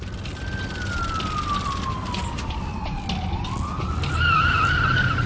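A siren-like wail: one tone slides slowly down in pitch, then rises again about three and a half seconds in and wavers, over a steady low rumble.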